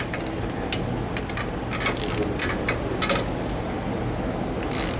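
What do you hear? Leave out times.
Socket ratchet clicking in short bursts as the U-bolt nuts on a steering stabilizer's axle bracket are tightened a little at a time, over a steady low hum.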